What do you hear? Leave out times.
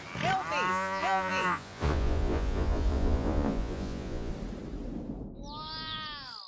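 Farm animal calls, several in turn.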